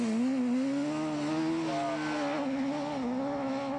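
Autograss racing specials' engines running hard at high revs, the pitch wavering up and down as the drivers lift and accelerate. A second, lower engine note joins about a second in.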